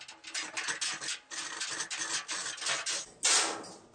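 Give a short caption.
Metal clanking, knocking and chain rattling as a steel pickup truck bed is turned on a homemade rotisserie of engine hoist, hanging chain and movers dolly.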